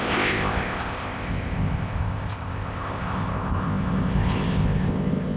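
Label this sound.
vehicle engine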